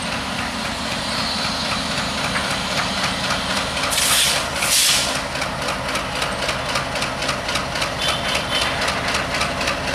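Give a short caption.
WDM-3A diesel locomotive hauling a passenger train away from a station, its engine running with an even rhythmic beat that grows slowly louder as the train comes closer.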